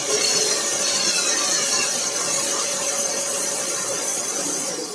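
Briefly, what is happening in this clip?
Table saw running with its blade spinning free.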